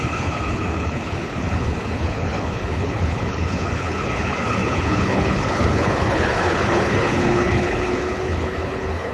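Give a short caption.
Flytoget electric airport express train pulling out of the platform and picking up speed, with a steady rumble and a faint electric whine.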